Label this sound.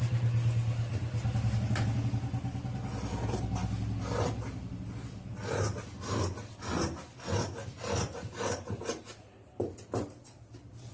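scissors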